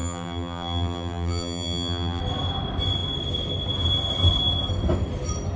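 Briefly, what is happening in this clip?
Lowa ET54 tram and trailer taking a curve.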